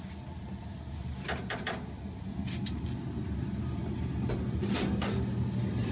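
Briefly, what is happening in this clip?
Home gas furnace running with a low, steady mechanical hum that slowly grows louder.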